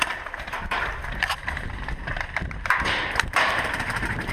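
Rumbling, scuffing movement noise on a helmet-mounted camera as its wearer shifts position, with a few faint ticks and a brief noisy swell about three seconds in.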